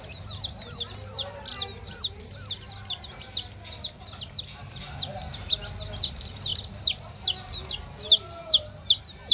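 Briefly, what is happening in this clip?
Baby chicks peeping nonstop.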